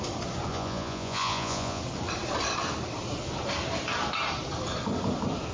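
Metal spatulas and a scraper scraping and clinking on a steel teppanyaki griddle, a few sharp strokes over a steady background noise. A brief low pitched sound comes near the end.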